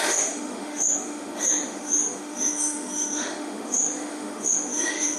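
A small bird chirping: short, high-pitched chirps at irregular spacing, some in quick runs, over a faint steady low hum.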